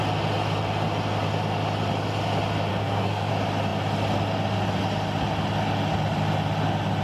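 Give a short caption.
International Harvester TD-40B crawler dozer's diesel engine running steadily under load as the machine pushes a pile of gravel through shallow river water.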